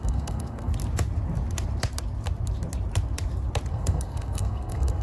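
Freshly lit split-wood fire crackling in a brick stove's firebox: irregular sharp pops and snaps, several a second.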